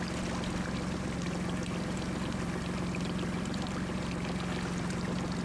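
Boat engine idling steadily with a low hum, while water laps and trickles against the hull.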